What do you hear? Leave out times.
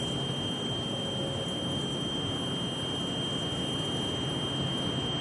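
Yo-yo play.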